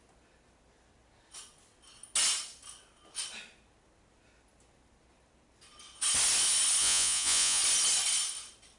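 Loaded barbell with bumper plates during snatches: two short metal clanks, then the bar is dropped from overhead onto the lifting platform about six seconds in, a very loud crash with the plates bouncing and rattling for about two seconds.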